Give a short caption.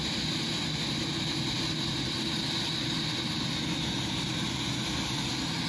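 Boeing 787-10's GEnx turbofans running at idle on stand: a steady jet engine noise with a high whine and a low hum.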